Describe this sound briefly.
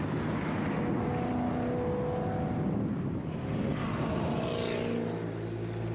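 Dodge Viper SRT-10's V10 engine driving at road speed, heard through heavy wind and road noise on an outside-mounted camera.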